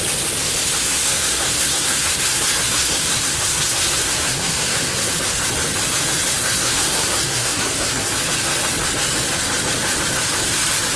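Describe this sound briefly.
Steam-hauled train behind a Hunslet Austerity saddle-tank locomotive running steadily along the line, a constant rumble of wheels on track with a hiss, heard from an open carriage window.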